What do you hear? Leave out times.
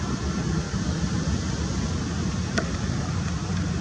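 Steady low outdoor background rumble, with a few brief faint higher sounds now and then.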